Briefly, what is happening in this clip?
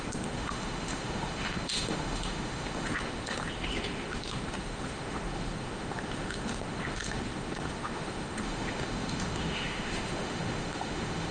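Fingers tearing apart the juicy pulp and membrane of an orange segment, giving irregular wet, sticky clicks and small tearing crackles, with a few sharper snaps.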